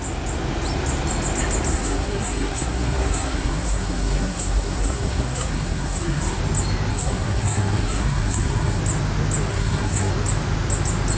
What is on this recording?
Soundscapes > Urban
urban roadside ambience
Outdoor field recording of passing cars with natural ambience, featuring subtle sounds of birds chirping, a couple on a stroll and a bicycle in the background. Recorded on Zoon H4n Pro (stock mics) Main sounds captured at minute: #0:30 car #1:00 couple on a stroll folowing by a car #2:00 car #2:45 car #3:40 bicycle #5:20 bus followed by a car #7:33 car
ambience, background, bicycle, cars, city, couple, environmental, everyday, field, footsteps, life, natural, noise, outdoor, passing, recording, sounds, soundscape, street, traffic, urban, walking